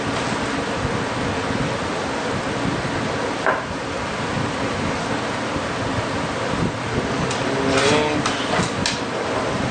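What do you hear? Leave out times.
Kevlar composite fuel tank shells and tools being handled on a workbench: light knocks and clatter come now and then.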